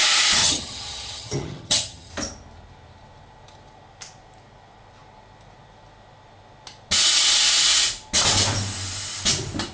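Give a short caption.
Pneumatic blow moulding machine cycling.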